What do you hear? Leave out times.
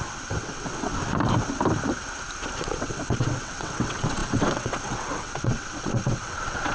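Water slapping and knocking irregularly against a small boat's side.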